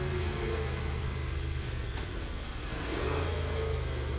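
Honda NC750X's parallel-twin engine running while the motorcycle is ridden along, under a steady rush of wind and road noise. The engine note sags about two and a half seconds in, then picks up again.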